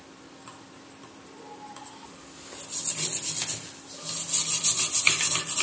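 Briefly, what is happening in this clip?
A bristle brush scrubbing a printed circuit board with rapid back-and-forth strokes.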